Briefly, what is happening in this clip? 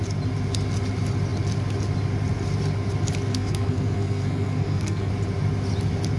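A steady low mechanical hum, like a motor or engine running, under small scattered metallic clicks of pliers and metal battery-terminal parts being handled.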